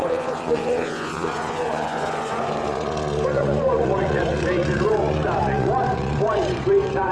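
Stearman biplane's radial engine and propeller running hard through an aerobatic manoeuvre. About half a second in, its note slides steadily down in pitch over about two seconds as the plane passes. A voice over the public address is heard in the second half.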